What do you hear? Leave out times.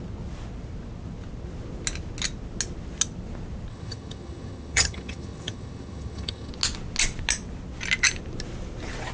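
Scattered faint metallic clicks and ticks of pliers and bolt hardware being handled.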